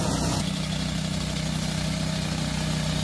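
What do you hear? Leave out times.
Small petrol engine of a remote-control lawn mower running steadily as it cuts grass.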